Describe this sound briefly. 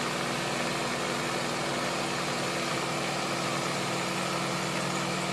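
Tractor engine running steadily at a constant pitch as it pulls a rear-mounted rotary tiller through soil.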